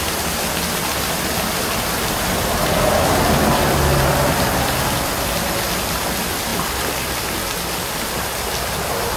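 Small waterfall dropping as a thin stream off a rock ledge into a shallow pool: a steady splashing hiss like rain, swelling a little two and a half to four and a half seconds in.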